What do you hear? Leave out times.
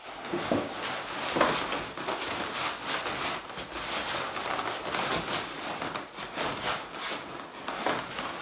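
Inflated latex balloons rubbing and knocking against each other as a cluster is twisted and pressed together by hand, with many small scattered clicks.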